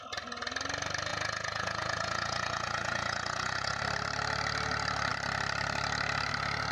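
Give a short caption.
Massey Ferguson tractor's diesel engine running steadily under load while pulling a cultivator through the soil.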